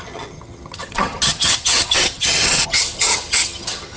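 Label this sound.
spray can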